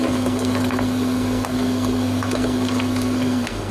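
Hot air rework station blowing steadily with a hiss and a fixed hum, while a few light clicks come from tools on the board; near the end the blower's tone drops away as it winds down.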